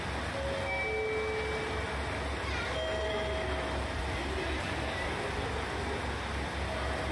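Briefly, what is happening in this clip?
Railway station platform ambience: a steady low rumble under distant voices, with a few short held tones now and then.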